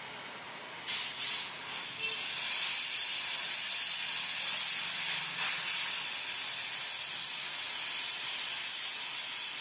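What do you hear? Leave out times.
Gas cutting torch hissing steadily as its jet cuts through thick steel plate.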